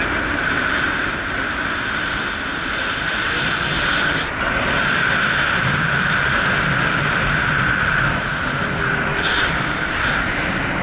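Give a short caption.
Airflow rushing over an action camera's microphone during a paraglider flight.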